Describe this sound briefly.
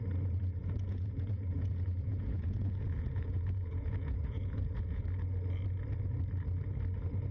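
Steady, loud low rumble of wind buffeting and road vibration on a seat-post-mounted GoPro Hero 2 on a moving bicycle in strong wind, with the engines of city buses, vans and taxis close by.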